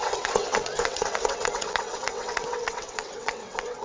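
Scattered applause from a crowd: separate hand claps, several a second, over a faint steady tone, thinning out near the end.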